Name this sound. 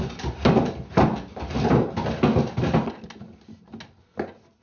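chair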